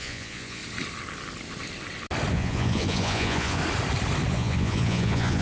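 Small lake waves lapping and washing onto a sand-and-pebble shore. The sound cuts in suddenly about two seconds in, after a faint steady hiss.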